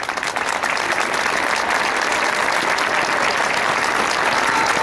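Audience applauding, starting at once and building over the first second to a steady clapping.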